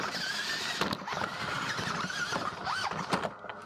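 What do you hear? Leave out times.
Remote-control truck's motor and drivetrain heard from on board, a high squealing whine that swoops up and down in pitch as it is driven in bursts, cutting out briefly a few times.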